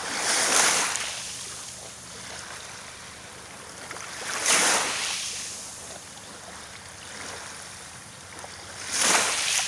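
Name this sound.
ocean waves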